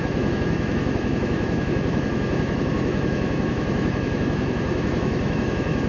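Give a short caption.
Mobile rice mill's engine and husking and polishing machinery running steadily under load, a loud even drone with a constant high whine over it.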